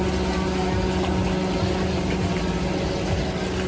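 A car idling: a steady engine hum with a low rumble underneath.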